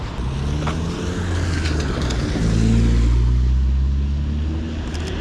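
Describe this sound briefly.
A car driving past on a rain-wet street: a low engine note that rises and falls.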